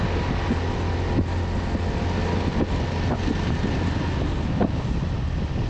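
Suzuki GS150 motorcycle's single-cylinder four-stroke engine running steadily while riding, with wind buffeting the microphone and a few light knocks.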